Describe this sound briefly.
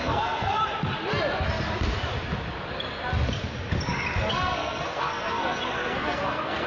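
Dodgeball players shouting and calling out over each other, mixed with scattered sharp thuds of rubber dodgeballs hitting players and bouncing on the hardwood court, echoing in a large gym hall.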